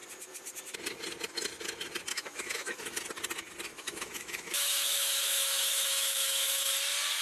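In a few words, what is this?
arc welder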